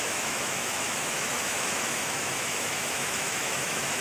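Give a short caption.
Steady rushing of a flooded river, its muddy water swollen by heavy rain and pouring fast along and over its walled bank.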